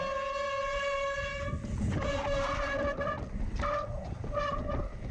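Wet mountain bike brakes squealing: one long, steady, high squeal for about two seconds, then three shorter squeals as the brakes are pulsed on a steep descent.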